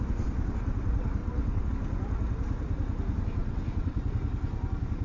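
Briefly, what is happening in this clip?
Motorcycle engine running as the bike slows down and pulls up.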